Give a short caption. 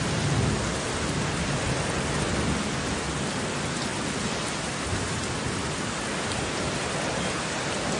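Steady hiss of rain and wind.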